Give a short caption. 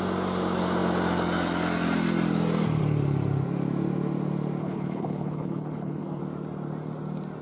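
A motor vehicle's engine passing close by.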